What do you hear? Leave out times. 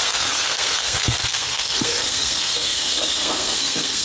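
Paper sandwich wrapper crinkling and rustling in hands over a steady hiss.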